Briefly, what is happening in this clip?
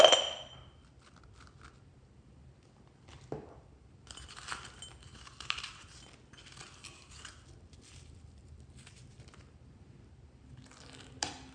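Close-up handling sounds of slime and toppings in a glass bowl.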